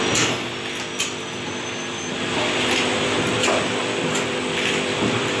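Automatic juice filling machine running: a steady motor hum and whir, with sharp mechanical clacks from its moving parts at irregular intervals, roughly one a second.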